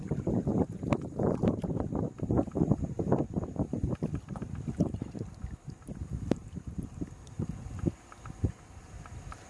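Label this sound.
wind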